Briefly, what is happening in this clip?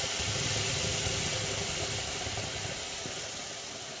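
Wet ground onion-tomato purée sizzling hard in hot oil in a kadhai, just after it hits the cumin-and-asafoetida tempering. The sizzle slowly dies down as the purée settles.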